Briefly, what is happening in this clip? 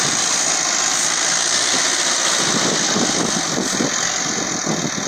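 Farm tractor's diesel engine running under load, hauling a heavily loaded sugarcane trolley.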